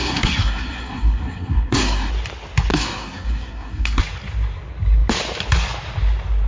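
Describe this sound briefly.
Aerial firework shells bursting in a long series of sharp bangs.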